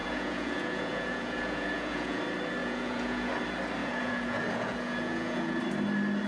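1981 Hoover Junior U1104 upright vacuum cleaner running steadily on a carpet, its motor giving a steady hum with a high whine above it as the beater bar beats the carpet. The pitch dips slightly about two-thirds of the way in.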